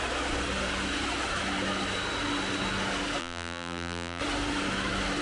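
Steady motor-like drone with hiss, and a low hum that fades in and out.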